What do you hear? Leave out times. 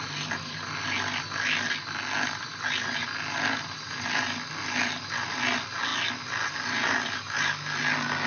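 A silicone spatula scraping and mashing margarine and sugar in a bowl.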